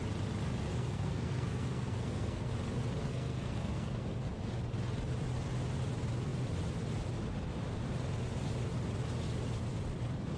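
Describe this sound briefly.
Go-kart engine running hard, heard from an onboard camera, its pitch shifting as the throttle is worked through the lap.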